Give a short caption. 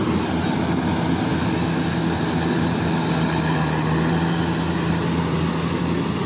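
Yanmar AW70GV combine harvester running steadily under load as it cuts and threshes rice, its diesel engine and machinery giving an even drone.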